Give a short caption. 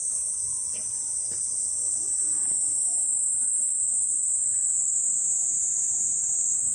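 A steady, shrill chorus of insects, high-pitched and unbroken throughout.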